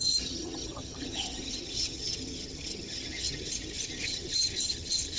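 Light spinning reel being cranked to retrieve the line, giving a run of small, irregular high ticks that come thicker and louder over the last two seconds.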